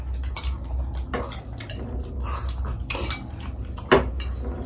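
Metal spoons and forks clinking and scraping against small steel bowls and plates while people eat, in many short, sharp clicks, with one louder one about four seconds in.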